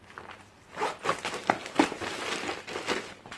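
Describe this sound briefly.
Rustling and crinkling of packets and small items handled and pushed into a backpack, with irregular light clicks and knocks.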